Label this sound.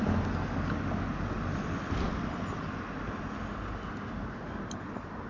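car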